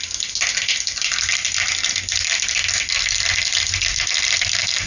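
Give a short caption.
Mustard seeds sizzling and popping in hot ghee and oil in a kadai: the tempering seeds spluttering, the sign that the fat is hot enough.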